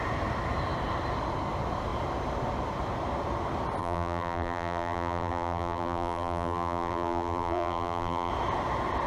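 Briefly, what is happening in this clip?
London Underground 1996 stock train running through a tunnel, heard from inside the carriage: a steady, loud rumble of wheels and motors.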